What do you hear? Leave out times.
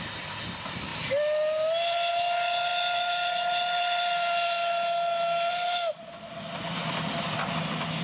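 Steam locomotive and its train of carriages running past.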